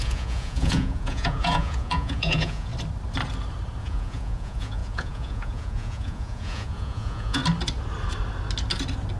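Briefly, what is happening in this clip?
Irregular metallic clicks and taps, some in quick clusters, as a hook pick and needle-nose pliers work the parking brake cable end and lever at a car's rear brake.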